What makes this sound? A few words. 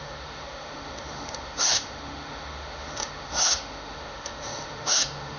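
chainsaw file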